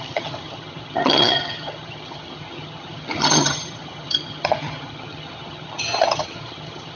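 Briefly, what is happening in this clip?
Hand tools and metal engine parts clinking and clattering as they are handled in a car's engine bay: several separate knocks with a light ring.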